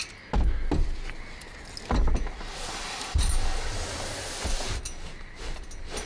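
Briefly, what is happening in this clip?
Bare metal rack frame knocking and clanking as it is lifted into a car's load space.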